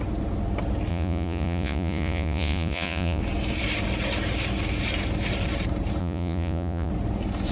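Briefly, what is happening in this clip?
Car idling, heard from inside the cabin as a steady low hum, with scattered rustles and scrapes from handling a cardboard donut box and the chewing of people eating donuts.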